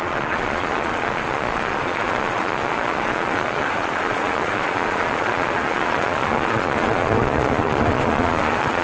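Heavy rain falling hard, a steady dense hiss that grows a little louder about two thirds of the way in.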